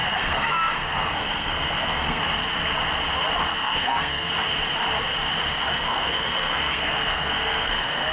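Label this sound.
voices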